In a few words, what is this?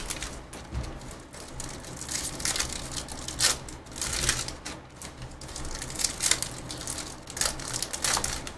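card pack wrapper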